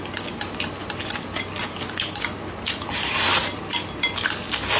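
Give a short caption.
Wooden chopsticks clicking and scraping against a ceramic rice bowl as the last rice is shoveled into the mouth, with many quick clicks and eating sounds in between.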